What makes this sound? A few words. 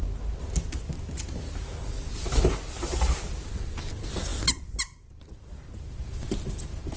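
squeaky toy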